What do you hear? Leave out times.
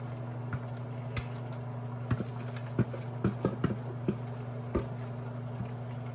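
Wooden spoon tapping and scraping against a plate and the rim of a stainless steel pot as chopped vegetables are pushed in: many irregular sharp clicks over a steady low hum.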